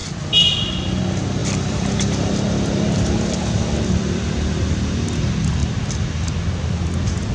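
Steady low rumble of a motor vehicle's engine passing, swelling through the middle. There is a short high squeak about half a second in.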